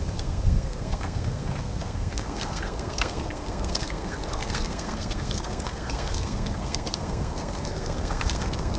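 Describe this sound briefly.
Lakeshore ambience: wind rumbling on the microphone and small waves lapping against rocks, with many faint scattered clicks and splashes.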